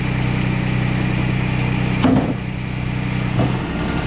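Wood-Mizer LT35 sawmill's engine running steadily, with a sharp knock about two seconds in and a smaller one about a second later as wood on the mill bed is handled.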